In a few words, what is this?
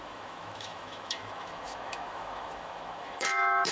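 cookware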